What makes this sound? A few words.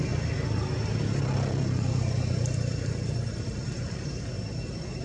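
vehicle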